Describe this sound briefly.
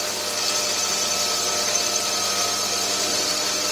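Metal lathe running and cutting a metal ring.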